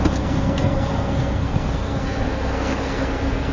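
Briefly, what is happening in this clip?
A 69-foot motor yacht's diesel engines running steadily at low manoeuvring speed, a constant low rumble with a steady hum, with a few faint knocks.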